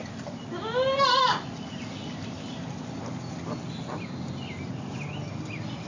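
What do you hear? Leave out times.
Newborn piglets squealing.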